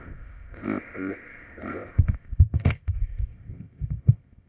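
Motocross dirt bike engine revving, its pitch rising and falling, then several heavy thumps and rattles from the bike about two seconds in. The sound fades out just before the end.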